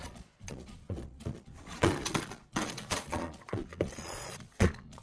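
Irregular small clicks and knocks of metal parts being handled: an RC motor and pinion gear being picked up and offered up for fit.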